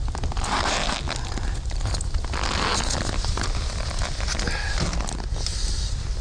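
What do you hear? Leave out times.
Wood campfire crackling and popping with many sharp snaps, with a few longer hisses rising and fading.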